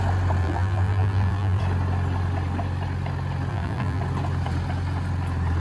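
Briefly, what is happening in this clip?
Heavy diesel engine of earthmoving machinery running steadily.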